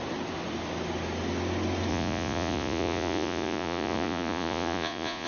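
A coach bus's engine running with a steady low drone over tyre hiss on a wet road, then a quick series of horn toots about four and a half seconds in.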